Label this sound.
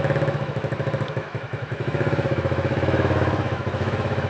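scooter engine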